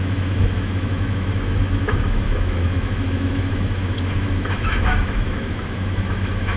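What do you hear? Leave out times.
Caterpillar 345C UHD demolition excavator's diesel engine running steadily, heard from inside the cab as a constant low drone. A few short metallic clanks come through as the Atlas Copco CC 4700 shear handles scrap metal.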